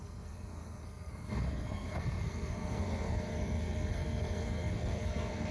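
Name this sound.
crane engine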